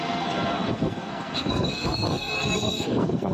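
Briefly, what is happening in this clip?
Traffic noise heard from a moving vehicle on a town road.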